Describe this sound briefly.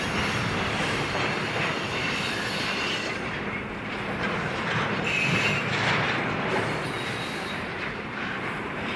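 Union Pacific intermodal freight train rolling past on the rails: a steady rumble of wheels and cars, with faint high wheel squeals now and then.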